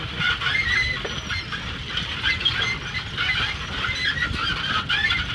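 Many birds chirping and calling at once, short high notes at different pitches, over the low rumble of a bicycle rolling along a paved road.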